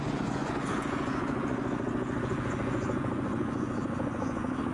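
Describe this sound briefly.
US Army CH-47 Chinook tandem-rotor helicopter flying in on approach, its rotor blades beating rapidly over the engines, growing steadily louder as it nears.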